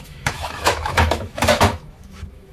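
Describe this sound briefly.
Kitchen containers and lids being handled.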